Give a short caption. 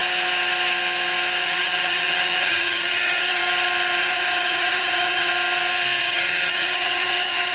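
CNC machine's spindle running while a small end mill cuts a slot into a hard drive platter.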